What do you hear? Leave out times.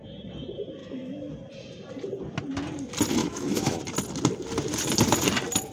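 Satinette pigeons cooing in a low, wavering murmur.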